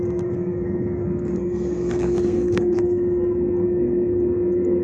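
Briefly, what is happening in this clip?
A steady mechanical hum holding one constant tone, with a few faint ticks.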